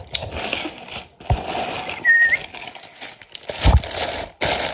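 Plastic packaging crinkling and rustling as hands handle an air-pillow-packed box and a plastic-wrapped booster box, with a few knocks and a loud thump about four seconds in. A brief high squeak sounds a little past two seconds.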